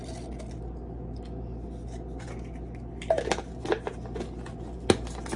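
A few light clicks and rattles of a small spice jar being handled and its cap worked shut, with one sharper click a little after four and a half seconds in, over a faint steady hum.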